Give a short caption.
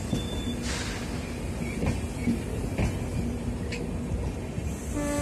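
Coaches of the departing Rajdhani Express rolling slowly past, wheels knocking irregularly over rail joints.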